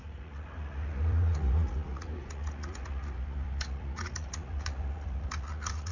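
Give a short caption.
Irregular light clicks and taps of the DJI Mini 2's small plastic parts being handled as the repaired arm is worked and the drone is put back together, with a few dull low thumps of it being set against the work surface.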